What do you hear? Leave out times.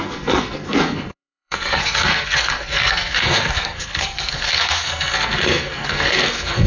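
Close-up crunching of frozen ice being bitten and chewed, with dense irregular crackles and snaps in quick clusters. First it is a hard slab of crystalline coloured ice.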